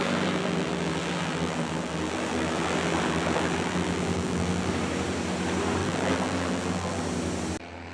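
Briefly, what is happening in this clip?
Steady droning engine of a Thai longtail boat.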